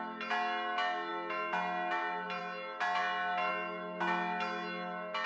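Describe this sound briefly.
Three church bells pealing in a steady, repeating rotation. The strikes come in quick succession and their ringing tones overlap into a continuous sound.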